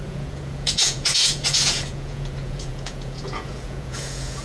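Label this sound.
gas hiss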